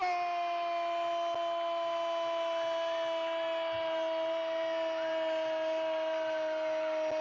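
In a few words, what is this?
commentator voice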